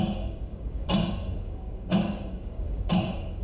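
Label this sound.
knocking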